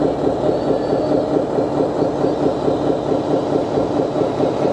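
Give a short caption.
Engine sound of a radio-controlled model truck or construction machine, most likely a diesel engine sound module playing through the model's speaker. It runs at a steady idle with a fast, even chug.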